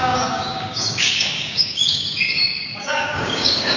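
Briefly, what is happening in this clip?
Basketball game in a gymnasium: indistinct voices of players calling out, with the ball bouncing on the hardwood floor, all echoing in the large hall.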